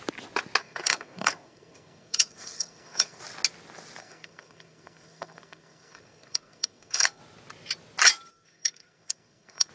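Metallic clicks and clacks of a POF P308 piston-driven AR-10-style rifle being handled and readied. There are a dozen or so separate sharp clacks, and the loudest, about eight seconds in, rings briefly.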